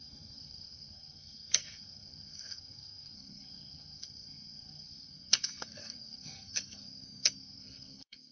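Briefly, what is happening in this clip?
Steady high chirring of insects, dropping and returning a few times, with a dozen or so sharp irregular knocks of a small hand hoe striking into the soil.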